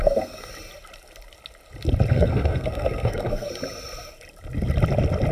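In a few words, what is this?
water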